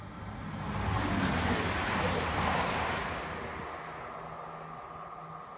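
CrossCountry Voyager diesel multiple unit passing: a low underfloor-engine drone and the rush of wheels on rail build to a peak a second or two in, then fade as the train draws away.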